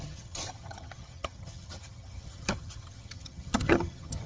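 Hand tools and sockets being handled: a few scattered clicks and knocks, the loudest about three and a half seconds in, over a low steady hum.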